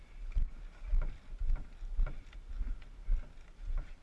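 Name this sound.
footsteps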